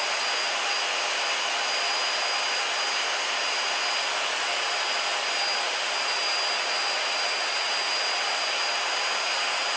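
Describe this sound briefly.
Power drill spinning a 3D-printed plastic three-speed dog-box transmission and its flywheel: a steady whirring run with a high motor whine.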